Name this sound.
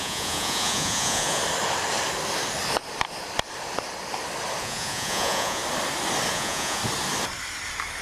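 pressure washer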